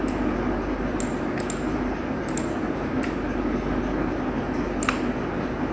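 Computer mouse clicking a handful of times at irregular intervals while arrow shapes are placed, over a steady low hum and hiss of room noise.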